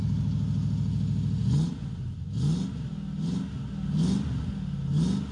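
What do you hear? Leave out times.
Triumph Stag's 3.0-litre V8 idling evenly through its twin exhaust.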